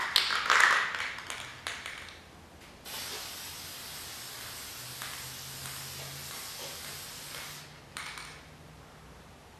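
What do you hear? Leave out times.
Aerosol can of clear acrylic sealer.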